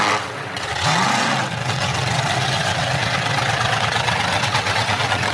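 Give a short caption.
Mega mud truck's engine revving hard through a mud bog pit, its pitch swinging up and down over and over as the throttle is worked. The revving is loud throughout.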